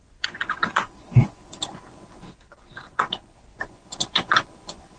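Keystrokes on a computer keyboard: an irregular run of short clicks, some in quick clusters.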